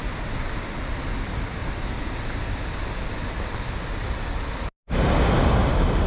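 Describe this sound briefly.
Steady rush of mountain river whitewater.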